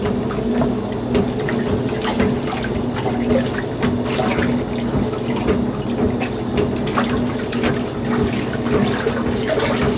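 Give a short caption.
Maytag wringer washer agitating a load: soapy water sloshing and churning in the tub over a steady mechanical hum.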